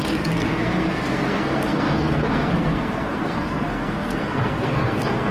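Street background noise: a steady low engine hum from traffic under a general outdoor haze, with a few faint clicks.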